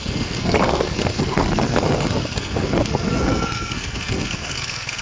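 Geely JL150T-3A 150 cc scooter engine idling with a low, steady rumble.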